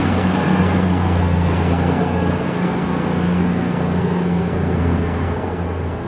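East Midlands Trains diesel passenger train departing, its engines droning steadily over wheel-on-rail running noise. The sound fades gradually in the last couple of seconds as the train pulls away.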